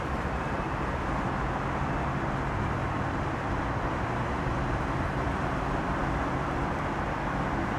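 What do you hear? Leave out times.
Porsche Macan SUV driving at cruising speed, a steady engine note under tyre and road noise.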